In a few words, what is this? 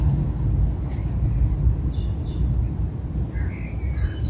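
crow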